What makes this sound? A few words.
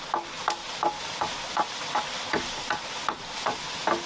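hammer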